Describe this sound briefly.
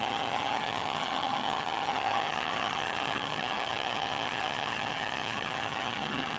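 Semi-truck diesel engine running at low revs as the tractor-trailer manoeuvres slowly with a container trailer.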